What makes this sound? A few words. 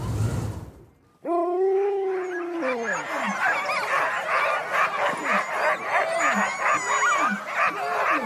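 engine; sled dog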